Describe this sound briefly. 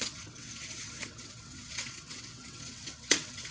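Tissue-paper and plastic packing stuffing crinkling and rustling as it is pulled out of a leather tote bag, in a string of short crackles.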